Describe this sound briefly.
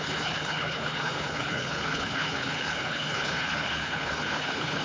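Caterpillar 6015B long-reach demolition excavator running steadily under working load: a continuous engine drone with a steady high whine over it.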